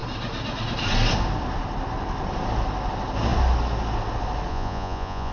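A classic car's engine starting about a second in, then running with a steady low rumble, with a second loud burst from it about three and a half seconds in.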